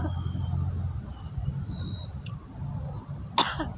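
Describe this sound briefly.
Steady high-pitched insect drone with a few short bird chirps.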